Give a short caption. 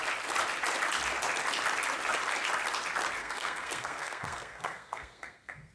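Audience applauding.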